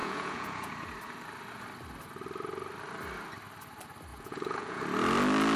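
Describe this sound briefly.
Yamaha Mio scooter's single-cylinder four-stroke engine running with the CVT cover off, the newly fitted 4S1M driveface, belt and clutch spinning. The throttle is blipped several times.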